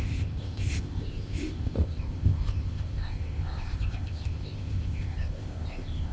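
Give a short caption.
Birds calling.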